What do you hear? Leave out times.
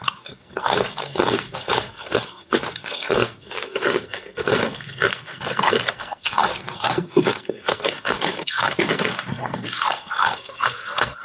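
Hard clear ice being bitten and chewed: a dense, unbroken run of sharp crunches and cracks.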